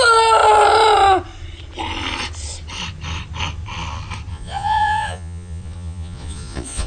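A child's high-pitched, strained scream with wavering pitch, lasting about a second and a half. Softer scuffling noises follow, then a shorter held cry about four and a half seconds in.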